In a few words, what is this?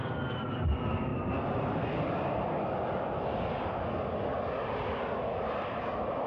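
jet aircraft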